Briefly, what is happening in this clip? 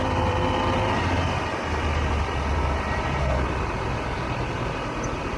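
Vintage Ski-Doo snowmobile's two-stroke engine running hard through deep snow, its revs rising and falling in several swells.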